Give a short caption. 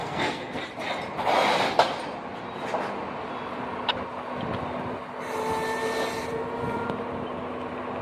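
Freight cars rolling slowly through a grade crossing: wheels clatter over the rail joints and crossing in uneven bursts, with a few sharp clanks, over a steady hum.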